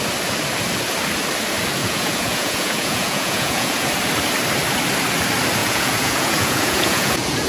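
Steady rush of running water.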